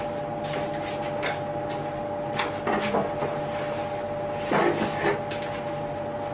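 A leather saddle in a fabric cover being handled and set down on a wooden chair: light clicks and rustling, then one louder knock about four and a half seconds in as it lands. A faint steady hum runs underneath.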